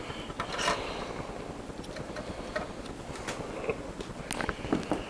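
Clicks and handling noise from the cord-reel release latch of a 1975 Premier upright vacuum being worked by hand, with one sharp click about three quarters of the way through and a few smaller clicks after it. The latch is a little sticky, and the reel draws the cord in only very slowly.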